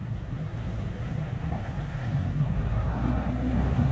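SUV engine running under load as the vehicle works over off-road terrain, growing steadily louder and dropping back near the end.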